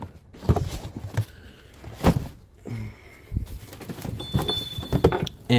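Hands rummaging through cardboard boxes of plastic bottles: scattered knocks, clatter and rustling of cardboard and plastic, with one sharper knock a little past two seconds in.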